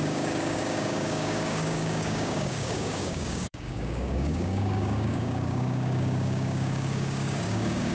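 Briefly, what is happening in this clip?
Motorboat engine running under load towing a water skier, its pitch rising and falling with the throttle, over the rush of water from the wake.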